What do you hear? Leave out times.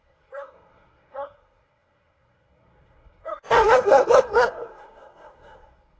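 Puppy barking and yipping.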